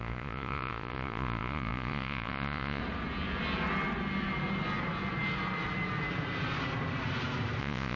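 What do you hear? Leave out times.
Jet engines of a Boeing 787-9 running on the ground as the airliner taxis: a steady turbine whine over a low rumble.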